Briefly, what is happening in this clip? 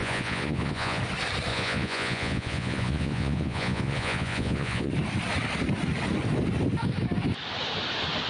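Strong wind gusting over the microphone above choppy sea, waves washing and splashing along the shore.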